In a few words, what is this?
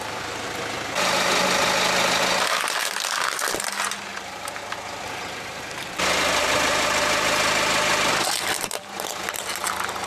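car crushing toys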